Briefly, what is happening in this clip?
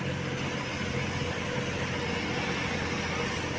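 Trailer truck's diesel engine running steadily, heard from inside the cab while driving.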